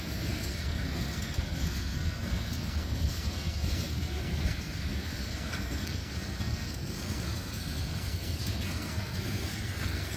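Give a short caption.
Freight cars of a Norfolk Southern manifest train (tank cars, covered hoppers, an autorack) rolling past.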